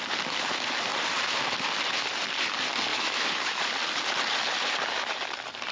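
Dry fast-setting post concrete mix, gravel and cement, pouring out of a paper bag into a post hole: a steady gritty hiss and rattle of stones, trailing off near the end as the bag empties.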